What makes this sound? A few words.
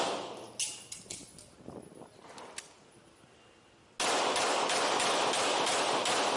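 pistol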